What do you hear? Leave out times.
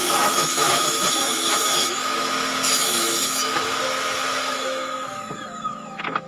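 A power tool running on wood.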